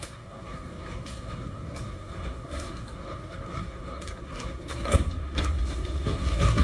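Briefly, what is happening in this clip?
A loaded hand trolley carrying a heat pump unit is wheeled across a van's steel cargo-lift platform and into the van. Its wheels roll with a low rumble.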